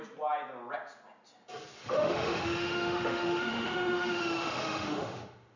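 A loud, sustained cry of about four seconds, starting about two seconds in and cutting off suddenly, holding a nearly steady pitch over a harsh, noisy rasp. Brief voices come just before it.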